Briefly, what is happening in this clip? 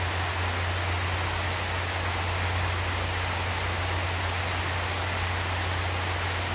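Steady splashing rush of pool fountains and a water cascade falling into the pool, with a steady low hum underneath.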